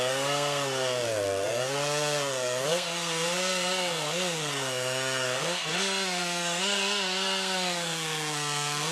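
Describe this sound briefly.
Husqvarna 357 XP two-stroke chainsaw idling.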